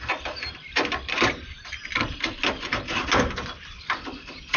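Irregular clicks, taps and clunks of parts being handled in the engine bay of a 1979 Dodge D50, with the loudest knocks about three seconds in and near the end.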